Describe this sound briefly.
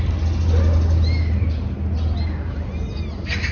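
Several short, high chirping calls, each rising and falling, over a low rumble.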